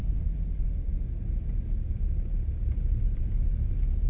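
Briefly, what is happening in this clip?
Car driving, heard from inside the cabin: a loud, steady low rumble of road and engine noise.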